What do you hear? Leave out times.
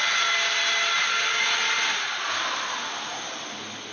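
Handheld electric drill boring into a wall, in two runs. Each starts suddenly at full speed.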